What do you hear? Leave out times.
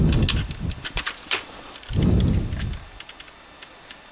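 Handling noise from the plastic case of a partly disassembled HP Pavilion g6 laptop. Scattered light plastic clicks and taps.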